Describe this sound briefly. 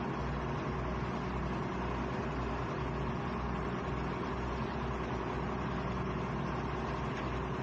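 Diesel engine of a rotary piling rig running steadily, with a regular low throb.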